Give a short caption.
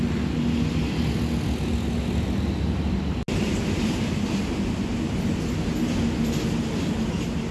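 Road traffic led by the diesel engines of large coach buses running past and approaching, a steady engine drone with tyre noise.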